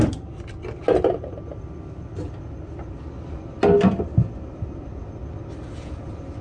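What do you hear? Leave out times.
Clear plastic clamshell egg carton being picked up and handled.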